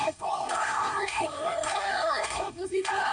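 A group of excited voices calling out, one holding a long note midway, over scattered hand claps.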